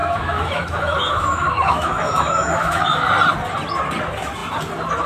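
A large flock of caged white laying hens clucking and calling together in a continuous chorus, with scattered higher squawks.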